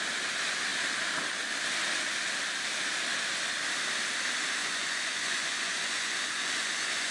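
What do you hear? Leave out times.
Several Pyroshine GF01 ground fountain fireworks burning together, giving off a steady, loud spark-spraying hiss.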